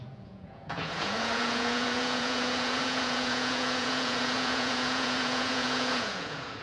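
Countertop electric blender switched on about half a second in, running steadily at one speed while blending parmesan cheese with milk, then switched off and spinning down with a falling pitch near the end.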